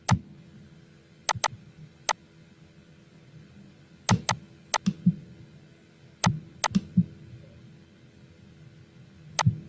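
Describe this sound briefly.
Scattered clicks of a computer mouse and keyboard keys while code is edited, some single and some in quick pairs.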